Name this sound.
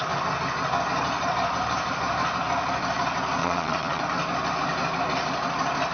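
motorcycle engine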